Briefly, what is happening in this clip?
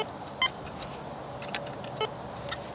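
Hand digger cutting and prying a plug of turf and soil, with many sharp crackling snaps as grass and roots tear.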